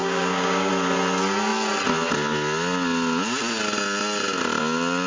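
KTM dirt bike engine running at high revs, its pitch dipping and climbing again a few times as the throttle is worked.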